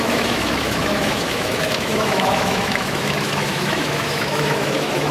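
Steady splash and trickle of running water, constant through the whole stretch.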